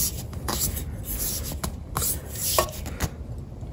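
A new Honda oil filter being turned by hand on its threaded mount on the engine, making faint scraping and rubbing sounds in a series of short rasps with a few light clicks.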